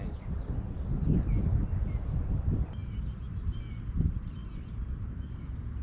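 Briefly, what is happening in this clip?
Two golf drives off the tee, each a single sharp crack of a driver striking the ball.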